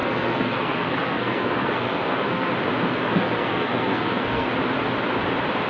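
Steady, even hiss of background noise, with no distinct events standing out.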